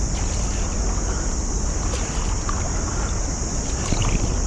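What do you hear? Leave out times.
Paddle strokes dipping into and splashing in the water beside a stand-up paddleboard, with wind rumbling on the microphone and a steady high-pitched hiss.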